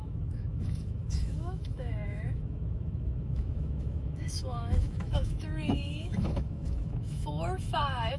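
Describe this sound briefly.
Steady low rumble of a car running, with a person's voice speaking or exclaiming several times over it.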